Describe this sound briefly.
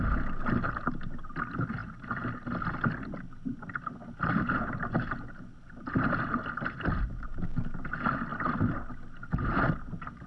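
Small sea waves lapping and slapping irregularly against the hull of a kayak floating at rest.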